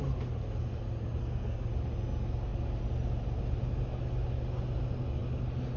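Semi truck's diesel engine and tyre noise heard inside the cab while driving. The engine note drops sharply at the start as the revs fall, then holds a steady drone.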